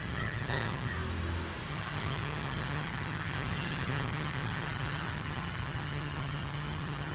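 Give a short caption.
Steady outdoor background noise with a low rumble.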